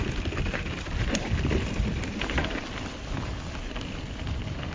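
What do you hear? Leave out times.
Mountain bike rolling along a snowy forest trail: steady tyre noise over snow and dirt, with frequent small knocks and rattles from the bike over the bumps.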